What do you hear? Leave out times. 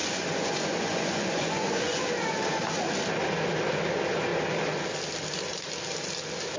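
Minced meat and onions sizzling in a frying pan as they are stirred with a wooden spoon, with crackles through the frying.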